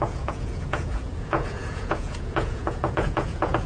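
Writing on a board: a string of about a dozen sharp, uneven taps and clicks, coming quicker near the end.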